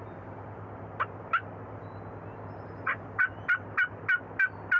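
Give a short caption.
Turkey yelping.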